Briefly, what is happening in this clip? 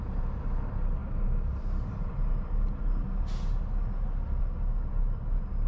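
Tractor-trailer's diesel engine running with a steady low drone as the truck crawls along at about 5 km/h. A few brief sharp sounds rise above it.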